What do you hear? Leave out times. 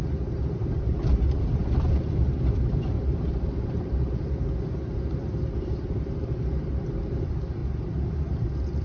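Car driving along a rough country road, heard from inside the cabin: a steady low rumble of tyres and engine, with a faint steady whine above it.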